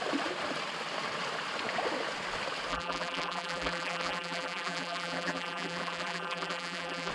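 Small waterfall pouring down a rock face and splashing steadily into the rocks and pool below.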